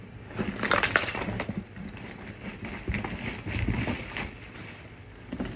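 Rustling, crinkling and knocking of a packed travel bag and its contents being handled and pulled about, loudest about half a second in.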